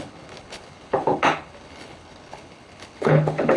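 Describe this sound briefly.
A hand screwdriver backing screws out of an ash-veneer chipboard cabinet as it is taken apart. Scattered knocks and clicks of tool and wood.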